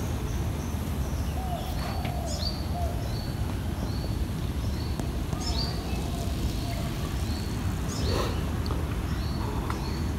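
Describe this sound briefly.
Outdoor background noise, a steady low hum.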